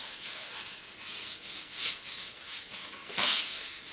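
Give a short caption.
Hand sanding with 2000-grit sandpaper over the water-based polyurethane finish on Baltic birch plywood toe-kick boards: quick back-and-forth rubbing strokes, a few of them louder. This is a light final pass to smooth small imperfections in the semi-gloss finish.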